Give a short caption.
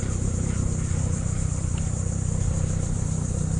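A steady low motor hum, like an engine running at a distance, with a faint hiss over it.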